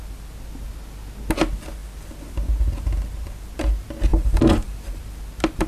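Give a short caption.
Fruit being moved around and set down on a wooden tabletop: scattered soft knocks and rubbing.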